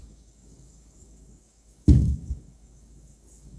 Sound effects > Objects / House appliances
FOODIngr-Samsung Galaxy Smartphone, CU Potato, Drop Nicholas Judy TDC
A potato dropping.
drop, foley, Phone-recording, potato